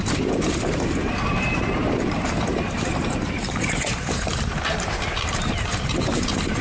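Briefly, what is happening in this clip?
Bicycle bumping and rattling over a rough dirt track, with a low rumble of wind on the microphone and scattered sharp knocks.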